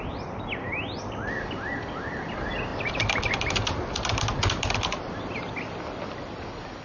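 Outdoor ambience with bird whistles rising in pitch, then a quick run of sharp clicks about three to five seconds in, after which the background hiss fades.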